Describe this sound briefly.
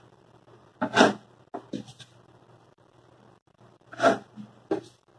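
Wide paintbrush scraping and dabbing paint onto paper and loading from a paint tray, in several short scraping strokes with pauses between.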